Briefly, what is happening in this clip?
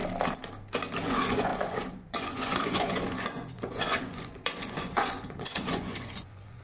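A metal spoon stirring and scraping inside an aluminium pot of thick crab curry, with clinks against the pot's sides, in two bouts.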